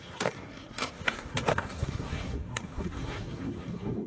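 Freestyle skateboard on asphalt: several sharp clacks as the board is flipped and lands under the rider's feet in the first couple of seconds, then the wheels rolling with a low rumble.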